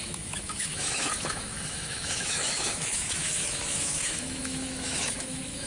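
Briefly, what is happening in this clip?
MN99S RC crawler working up a wet dirt slope: tyres scrabbling on soil and grit with irregular clicks and crackles, and a faint low motor whir now and then, over a steady high-pitched tone.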